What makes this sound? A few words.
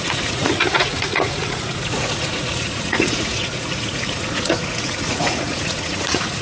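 frying meat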